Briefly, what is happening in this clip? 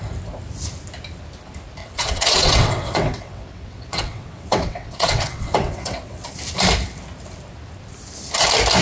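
A 2-ton hand chain fall being hauled by hand, its chain rattling and ratchet clicking in several spurts.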